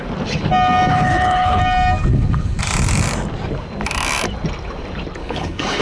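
A single steady horn blast, about a second and a half long, sounds about half a second in, of the kind a dinghy race committee uses for start signals. Low wind rumble on the microphone runs underneath, with a few short rushes of wind and water noise later on.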